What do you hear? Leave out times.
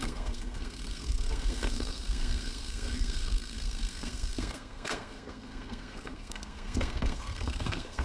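Mountain bike riding over dirt singletrack, recorded on a helmet camera: a steady rumble of wind on the microphone and tyres rolling on dirt, with scattered knocks and rattles as the bike goes over bumps.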